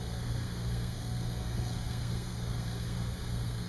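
Steady low hum of room background noise, unchanging throughout.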